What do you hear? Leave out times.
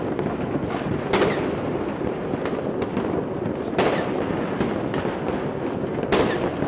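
Fireworks going off: a continuous din of many distant bangs and crackle.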